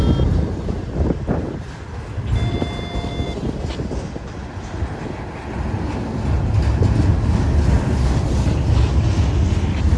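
Double-stack intermodal well cars rolling past close by, their wheels on the rails making a loud, uneven rumble. Two brief high tones cut through near the start and about two and a half seconds in.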